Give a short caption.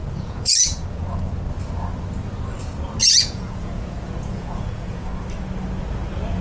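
Female double-collared seedeater (coleiro) calling.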